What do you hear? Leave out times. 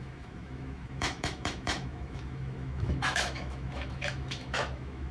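Miniature toy kitchen pieces being handled.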